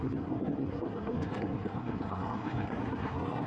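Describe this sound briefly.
Tractor engine running steadily with rapid, even pulses as it pulls a passenger trailer, with a few sharp knocks from the trailer jolting over the bumpy dirt road.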